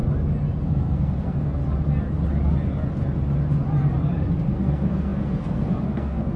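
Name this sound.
boat engine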